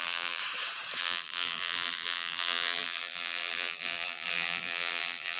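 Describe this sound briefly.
Matchstick heads flaring one after another in a chain: a dense hissing fizz with fine crackling.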